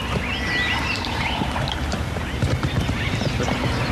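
Footsteps of a nyala and baboons on dry, hard ground: irregular light hoof and foot taps, with high chirping calls in the background.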